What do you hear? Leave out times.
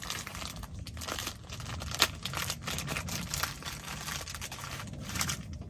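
Thin plastic bag of marshmallows crinkling and rustling in the hands as marshmallows are pulled out of it.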